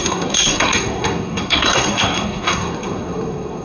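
A wrench with a 7/8-inch socket on an aircraft engine's spark plug, breaking the plug loose: a handful of short metallic clicks and creaks in the first three seconds, then quiet.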